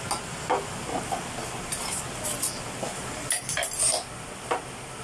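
Handling noise from fitting a children's tricycle handlebar stem into the head tube clamp: a few light, scattered clicks and knocks of metal and plastic parts.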